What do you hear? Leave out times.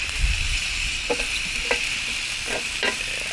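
Whole jackrabbit sizzling on a cast-iron griddle over a wood fire, a steady hiss, with a few light clicks and taps as metal tongs turn the meat.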